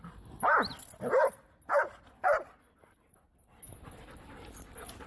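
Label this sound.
dog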